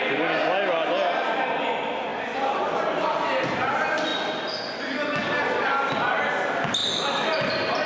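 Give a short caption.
Basketball bouncing on a wooden gym floor amid indistinct players' and onlookers' voices echoing in a large hall.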